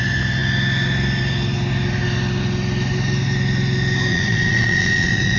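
Radio-controlled B-2 flying-wing model aircraft in flight: a steady high whine that rises a little in pitch and grows louder near the end as it comes closer.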